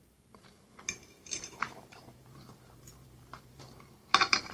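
Soft, close chewing and mouth sounds of someone eating kholodets (meat aspic), then a quick cluster of sharp clicks near the end as the fork works in the bowl.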